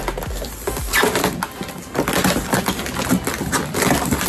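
Cardboard shipping box being worked open by hand, with several short scraping and ripping noises as the packing tape and cardboard seam are slit and pulled apart.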